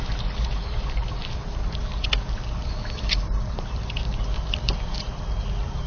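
A squirrel scrabbling and feeding at a plastic dish, giving a scatter of short, sharp clicks over a steady low rumble from the outdoor camera's microphone.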